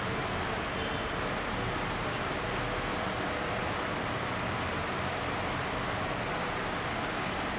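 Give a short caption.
Steady rushing background noise of the room with no distinct events.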